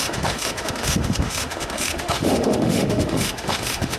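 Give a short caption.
Vintage stationary engines running, a continuous chain of short firing beats over a low rumble.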